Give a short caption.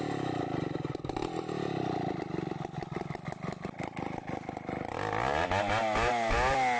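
Stihl 070 two-stroke chainsaw.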